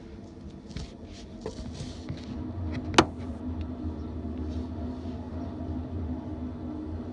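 Intermodal freight train rolling past, a steady low rumble with a hum that grows louder about two and a half seconds in. A single sharp click just after that is the loudest sound.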